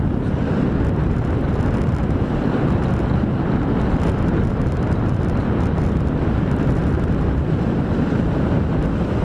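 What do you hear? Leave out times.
Steady rush of airflow buffeting the microphone of an onboard camera on a radio-controlled V-tail glider in flight, with no pitched motor sound.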